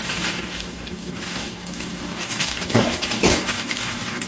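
Powdered sugar being shaken out of a plastic bag into a plastic mixing bowl: faint rustling, with two short knocks about three seconds in.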